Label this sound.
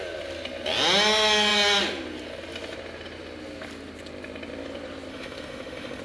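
chainsaw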